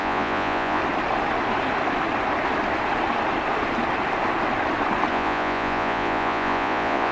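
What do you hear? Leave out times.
Small stream rushing over rocks: a steady, even rush of water.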